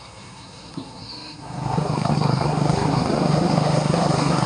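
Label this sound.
boat engine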